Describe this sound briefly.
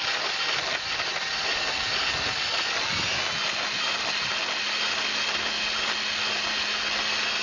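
Drill spinning a small grinding stone against the brass seat inside a tub valve body: a steady whine over a grinding hiss as the pitted faucet seat is ground flat so the valve will seal.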